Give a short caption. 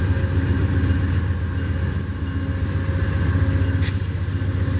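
Diesel locomotive engine running steadily.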